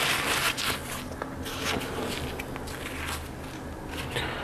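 Handling noises: a short scratchy rustle in the first second or so, then faint scattered clicks and taps.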